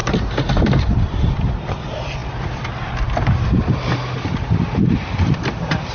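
Plastic dashboard trim bezel around a Ford F-150's radio being handled and fitted onto its clips: scattered clicks, knocks and plastic rubbing, with the loudest knock about four and a half seconds in.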